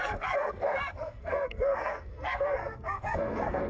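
Shepherd dogs barking at passing cyclists in a rapid run of short barks, about two to three a second.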